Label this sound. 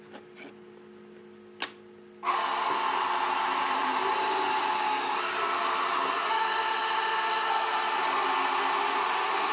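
band saw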